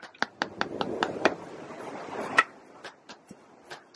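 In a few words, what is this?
hammer and chisel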